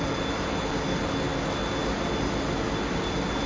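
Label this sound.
crane engine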